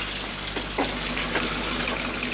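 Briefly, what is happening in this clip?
Three short knocks or clatters.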